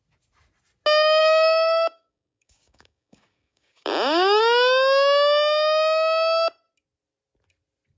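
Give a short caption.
Simplex fire alarm speaker sounding an evacuation tone: one short steady tone.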